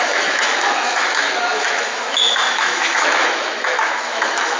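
Table tennis balls being hit in rallies: quick, sharp clicks of celluloid ball on paddle and table, several a second and irregular, from more than one table at once, over a murmur of voices.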